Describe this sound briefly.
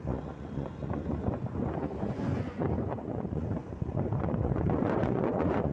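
Wind buffeting the microphone of a moving motorcycle, over the bike's engine and road noise.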